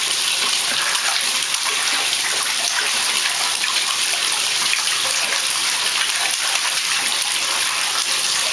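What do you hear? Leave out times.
Bathtub faucet running steadily into the tub, with a baby's hands splashing in the water of a plastic infant bath.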